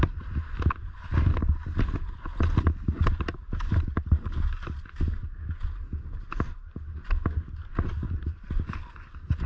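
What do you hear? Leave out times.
Skis sliding and chattering over packed, tracked snow, a rapid irregular clatter and scrape, with wind rumbling low on the camera's microphone.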